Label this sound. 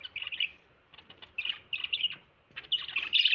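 parrot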